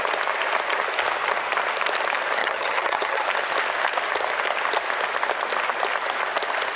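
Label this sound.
audience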